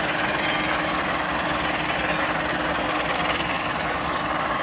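Diesel locomotive running steadily as a train rolls into the station, with a brief louder gliding sound near the end.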